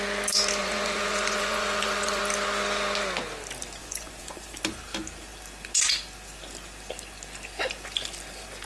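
Small handheld battery fan whirring with a steady hum, then switched off about three seconds in, its pitch falling as it spins down. After that come soft eating and chewing sounds with a few sharp clicks, the loudest a little past halfway.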